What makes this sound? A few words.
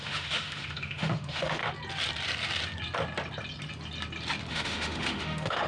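food packet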